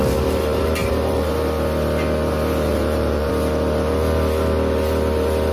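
42cc brush cutter engine running at a steady speed, an even drone with no revving.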